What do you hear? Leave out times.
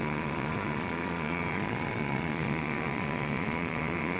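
Garden hose spray nozzle jetting water onto shrubbery, a steady hiss of spray, together with a steady motor-like hum.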